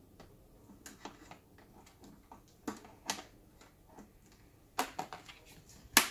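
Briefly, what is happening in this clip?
DeWalt DCV580N cordless wet/dry vacuum: clicks and knocks as the unit and its hose are handled.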